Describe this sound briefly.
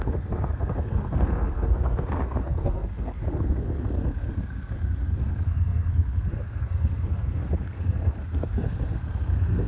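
BMW F 850 GS Adventure's parallel-twin engine running at low speed on a loose, rocky unpaved track, with an irregular clatter of stones and knocks over the engine's steady low hum.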